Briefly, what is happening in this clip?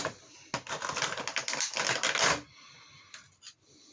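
Clear plastic packaging crinkling and rustling in the hands, with rapid clicks and rattles of hard plastic toy parts as a Power Rangers Megazord figure is unwrapped. It goes in uneven spells.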